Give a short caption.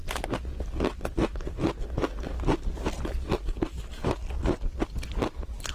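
Close-up crunching and chewing of ice.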